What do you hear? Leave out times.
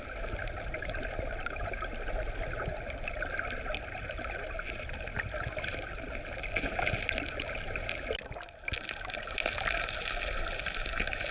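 River current heard underwater: a steady rushing, gurgling wash.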